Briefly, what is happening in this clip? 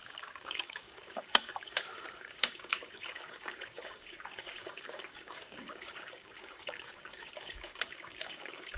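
Water trickling and splashing unevenly, broken by scattered sharp splashes or knocks.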